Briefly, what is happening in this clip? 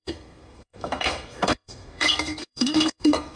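Glass jars and their wooden lids clinking and knocking on a countertop as they are handled, lifted and set down: a rapid, irregular run of sharp clinks and knocks.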